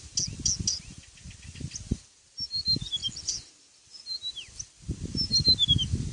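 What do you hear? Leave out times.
Blyth's reed warbler singing.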